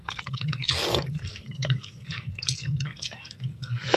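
Close-up sound of someone chewing food, with irregular small wet clicks and crackles, and a brief noisy rustle about a second in.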